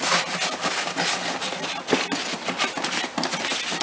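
Cloth rag wiping the gasket groove of a plastic intake plenum clean: a run of short rubbing, scuffing strokes.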